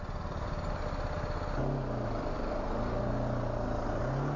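BMW G 310 GS single-cylinder engine running while riding, under heavy low rumble and wind noise. About one and a half seconds in, a humming engine note comes up and its pitch wavers up and down with the throttle.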